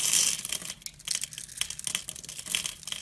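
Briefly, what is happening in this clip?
Snap-off utility knife blade scoring a crosshatch grid into bars of soap, a dense crisp scraping and crackling as tiny soap cubes break away.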